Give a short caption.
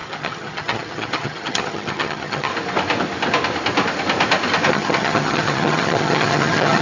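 Ex-Port Talbot Railway 0-6-0 saddle tank steam locomotive No. 813 hauling a train, its exhaust beats coming steadily closer.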